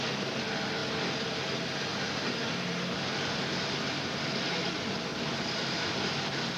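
Steady engine hum and tyre noise of a red truck driving on a wet road, heard from inside the cab.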